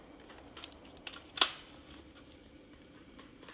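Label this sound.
rifle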